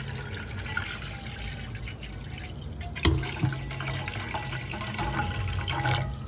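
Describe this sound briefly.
Water running with a steady hiss.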